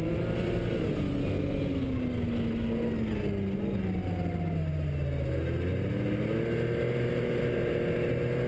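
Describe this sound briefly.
Yamaha four-stroke snowmobile engine heard from on board, running under changing throttle: its pitch climbs as it speeds up and sinks as it eases off, again and again.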